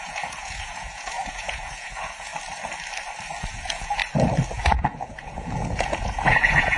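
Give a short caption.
Water noise heard underwater through a camera housing: sloshing and gurgling with a fine crackle of clicks.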